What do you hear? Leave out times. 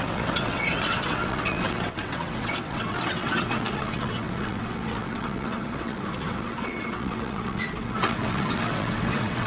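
Heavy diesel engine running steadily.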